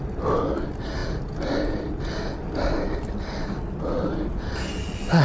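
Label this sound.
breathing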